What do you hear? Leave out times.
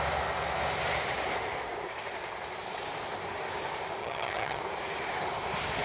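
A First Great Western High Speed Train (InterCity 125) passing through, its diesel power car and coaches with wheels clicking over the rail joints.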